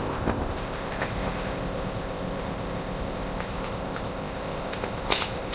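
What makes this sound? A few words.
insects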